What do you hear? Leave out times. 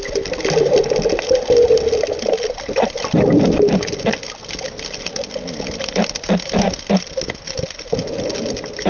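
Underwater sound picked up by a submerged camera: a dense scatter of sharp clicks and crackles over a steady muffled rush.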